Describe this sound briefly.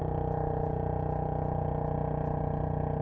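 Royal Enfield Bullet 500's air-cooled single-cylinder engine running steadily at cruising speed, its exhaust note coming through a Punjab Long Bottle silencer, heard from the rider's seat.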